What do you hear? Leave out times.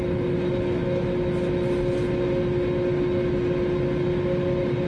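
Cabin noise of an Airbus A321neo taxiing on the ground: the engines idling as a steady low rumble, with two held humming tones over it.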